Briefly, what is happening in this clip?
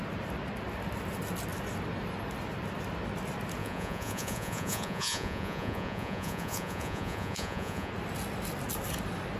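Small knife cutting and scraping cooked oxtail meat off the bone on a plastic cutting board, with a handful of sharp clicks where the blade knocks the board, over a steady background noise.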